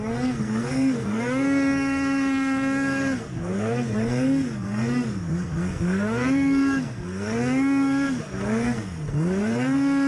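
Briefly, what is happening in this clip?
Snowmobile engine being ridden through deep snow, revving up and down over and over as the throttle is worked.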